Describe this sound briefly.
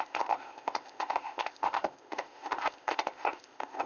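Irregular metallic clicks, clinks and scraping of a steel adjustable wrench and the brass parts of a vintage Monitor No. 26 blowtorch being handled as the burner is worked loose and unscrewed from the tank.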